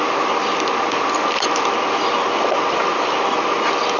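A coin prying apart the stacked plastic sections of a threading tool: a sharp click about one and a half seconds in and a smaller one near three seconds, over a steady faint hum.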